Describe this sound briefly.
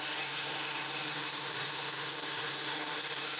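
Gas-powered handheld cut-off saw wet-cutting a concrete curb, with water fed onto the blade to keep it cool.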